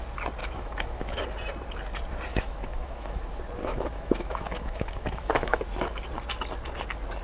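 Close-up eating sounds: biting and chewing shellfish, with many irregular small wet clicks and crackles.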